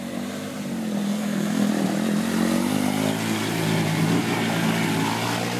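Rebuilt three-wheeled ATC's engine revving hard under load as it is driven through deep mud, its pitch climbing about a second in and then holding high.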